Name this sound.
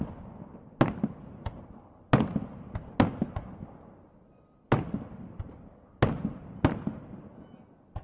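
fireworks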